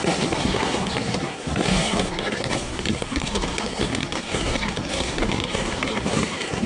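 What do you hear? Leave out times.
Dry tall weeds and grass stalks crackling and rustling against legs and clothing in a dense run of brisk footsteps through the cover.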